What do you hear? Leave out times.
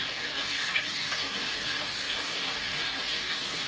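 Steady trickling and bubbling of aquarium water running through the tank's filter, with a couple of faint ticks.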